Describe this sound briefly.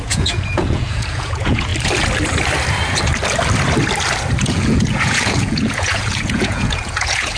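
Water sloshing and splashing against a boat hull as a hooked cobia is held at the surface on a lip grip.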